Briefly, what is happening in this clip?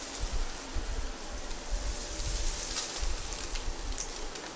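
Shark Navigator upright vacuum running over carpet and crunching as it sucks up grit.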